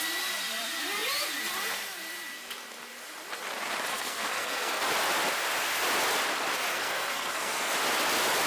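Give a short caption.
Car driving, heard through a low-cost action camera.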